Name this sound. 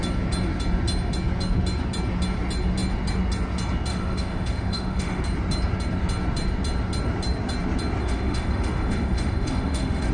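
freight train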